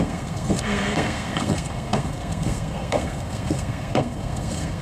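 Hand ink roller rolling oil-based ink back and forth across a damp Pronto lithography plate, with a sharp click about once a second at each stroke.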